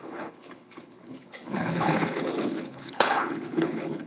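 Toy train cars pushed by hand along a wooden tabletop, their plastic wheels rumbling loudly from a little under two seconds in, with a sharp click a little after three seconds.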